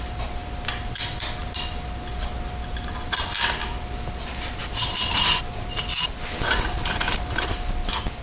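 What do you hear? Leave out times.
Light metallic clicks and taps of small steel parts: cylinder head nuts and washers on a 1951 Vincent Rapide V-twin engine being unscrewed by hand and lifted off.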